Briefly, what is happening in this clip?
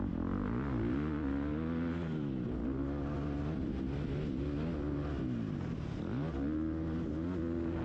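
KTM 350 SX-F dirt bike's single-cylinder four-stroke engine, ridden hard on a motocross track, revving up and down again and again through the gears.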